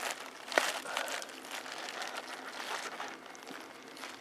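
Plastic bubble wrap crinkling and rustling under gloved hands as a packed A/C compressor is handled, with a sharp click about half a second in.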